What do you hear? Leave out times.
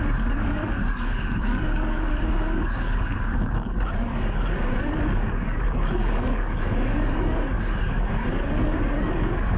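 Large-scale brushless electric RC trucks driving hard off-road: motor whine rising and falling with the throttle over a steady rumble of tyres on dirt.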